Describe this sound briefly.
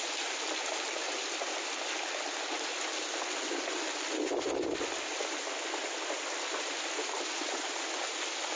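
Heavy storm downpour: a steady hiss of rain, with a stream of roof runoff pouring and splashing onto muddy ground.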